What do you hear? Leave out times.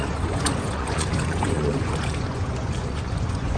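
Steady rush of moving water, with small scattered clicks and splashes.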